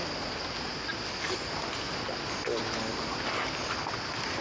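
Forest ambience: a steady high insect hum, with scattered faint ticks and a short wavering sound a little past halfway.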